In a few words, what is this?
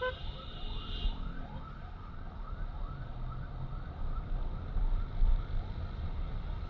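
ambulance siren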